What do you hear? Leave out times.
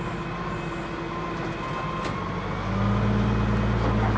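Diesel engine of a Kalmar DCE 100-6 heavy forklift running as the machine drives and manoeuvres.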